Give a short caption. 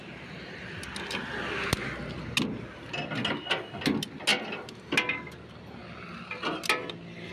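Irregular sharp knocks and metal clanks as a videoke speaker cabinet is shifted about inside a tricycle sidecar's metal frame.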